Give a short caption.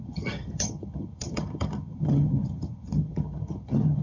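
Handling noise of objects being moved and tapped.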